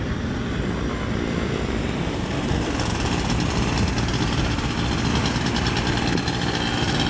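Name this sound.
motorglider engine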